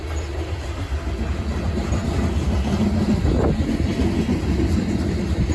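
Covered hopper cars of a freight grain train rolling past close by: a steady low rumble of steel wheels on rail, with a sharp wheel clack about three and a half seconds in and another near the end.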